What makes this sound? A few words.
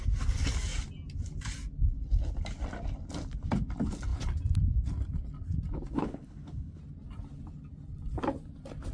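scraping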